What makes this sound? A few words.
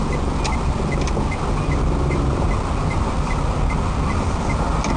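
car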